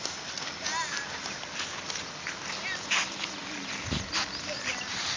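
Footsteps through grass with faint voices and outdoor background noise, and a low thump about four seconds in.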